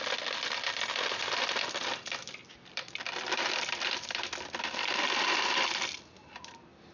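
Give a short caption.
Small glass marbles pouring out of a plastic bottle into a terracotta pot, a dense clicking clatter as they rattle against each other, the pot and the soil. It comes in about four pours separated by short pauses, the last one brief.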